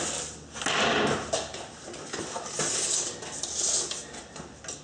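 A steel tape measure being run out across a wooden screen-door frame: one sharp click about a second in, then soft scraping and rustling of the blade.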